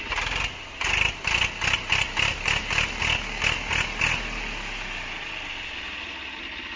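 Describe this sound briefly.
Swaraj 855 tractor's three-cylinder diesel engine running just after being started.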